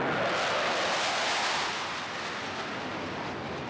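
Formation of military aircraft flying low overhead: a broad rushing engine noise, loudest at the start and slowly fading as the planes pass.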